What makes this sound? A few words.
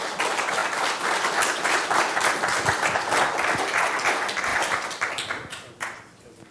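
applause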